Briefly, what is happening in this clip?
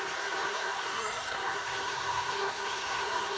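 Ellis horizontal metal-cutting bandsaw running and slowly cutting through a round metal tube: a steady motor hum with the blade rasping through the metal.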